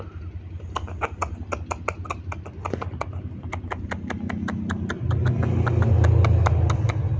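Fast, irregular clicks and taps from a cardboard box trap being handled and opened, with a pigeon caught inside, and a low rumble that builds in the second half.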